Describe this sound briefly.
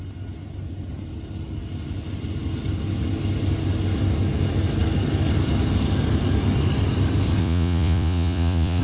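Freight train passing.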